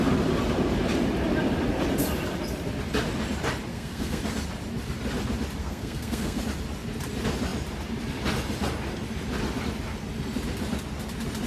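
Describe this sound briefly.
A diesel-hauled grain train passes at speed.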